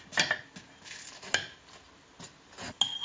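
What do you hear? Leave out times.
Metal spoon stirring and mashing wheat-biscuit cereal into milk in a ceramic bowl.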